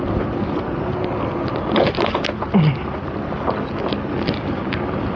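Electric unicycle being ridden: steady tyre and road noise with wind on the microphone, and a cluster of knocks and rattles about one and a half to two and a half seconds in.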